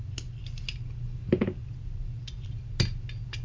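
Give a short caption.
1911 pistol parts being fitted by hand: the barrel, barrel bushing and slide clink and click against the frame as they go together. Scattered small metal clicks.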